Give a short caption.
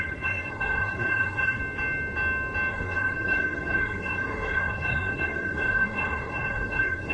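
Railroad crossing warning bell ringing in quick, evenly spaced dings while the crossing gates come down, the warning that a train is approaching.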